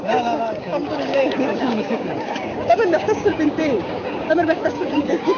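Several people talking at once, their voices overlapping into chatter with no clear words.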